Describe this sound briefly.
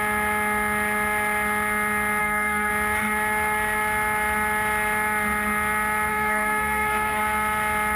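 Electric brushless motor and pusher propeller of a HobbyKing Bixler model plane, heard from a camera on board, running with a steady whine that holds one pitch throughout, over a low rush of air.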